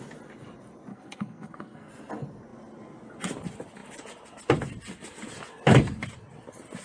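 A series of knocks and thumps with handling noise in between; the two loudest come about five and six seconds in.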